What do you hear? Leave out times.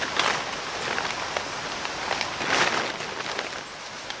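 Plastic camouflage tarp rustling and crinkling steadily as it is pulled down and folded up.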